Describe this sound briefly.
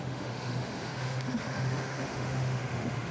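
Vehicles driving slowly through deep floodwater on a street.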